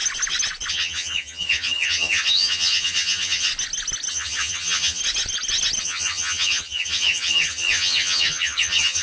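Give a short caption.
Mangrove whistler singing.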